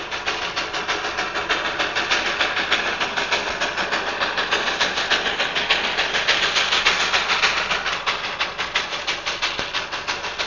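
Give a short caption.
Narrow-gauge Darjeeling Himalayan Railway steam locomotive working a train uphill: rapid exhaust chuffing with steam hiss that swells and fades.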